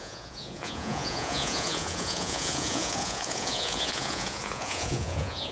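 Food sizzling in hot oil in a frying pan: a sharp clack about a second in, then a steady sizzle that fades near the end.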